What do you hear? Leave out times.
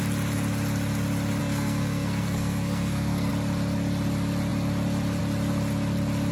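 Small outboard motor running at a steady speed, pushing an inflatable boat over the water. It holds one even, droning pitch throughout.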